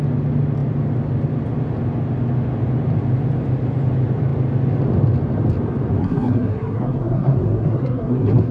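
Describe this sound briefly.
Car driving at highway speed, heard from inside the cabin: a steady low rumble of road and engine noise.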